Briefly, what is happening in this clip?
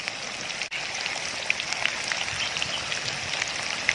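Flour-coated chicken pieces deep-frying in a large pot of hot oil: a steady sizzle dotted with many small crackles and pops.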